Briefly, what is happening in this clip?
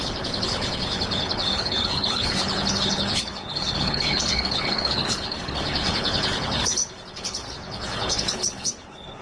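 Pet birds calling: repeated short trilled calls, high-pitched, with many sharp clicks and taps in between.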